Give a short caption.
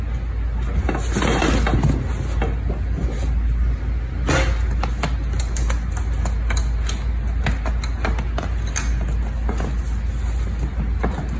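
Kittens playing with a plastic ball-track toy and a nylon play tunnel: irregular light clicks, taps and rustles.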